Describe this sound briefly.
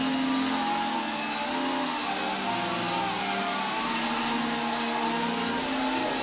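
Small 7.4-volt quadcopter (Skull 1031 Halloween drone) flying, its motors and propellers making a loud, steady buzzing whine whose pitch wavers up and down as the throttle changes.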